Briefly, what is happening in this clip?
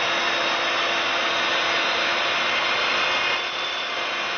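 GARTT HF6000S1 1220Kv brushless helicopter motor spinning a turbocharger compressor wheel at speed: a high, steady electric whine over a rush of air.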